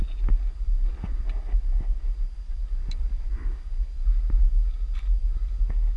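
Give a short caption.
Irregular clicks and knocks of climbing on the Half Dome cables: gloved hands gripping the steel cable handrails and boots stepping on the granite and boards, with one sharp knock.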